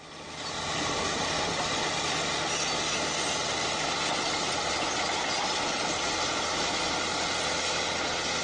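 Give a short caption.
Cat D6T crawler bulldozer's diesel engine running steadily under load as it pushes broken rock with its blade.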